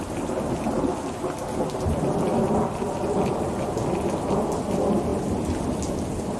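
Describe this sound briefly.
Steady heavy rain with rolling thunder.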